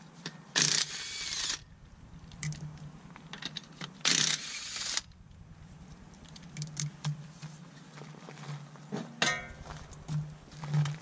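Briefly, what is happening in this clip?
Impact wrench loosening a car wheel's lug nuts.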